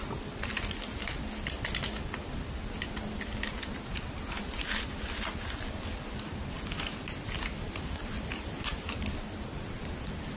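Scattered light clicks and taps of plastic dolls and doll parts being handled and set against each other, coming in small clusters.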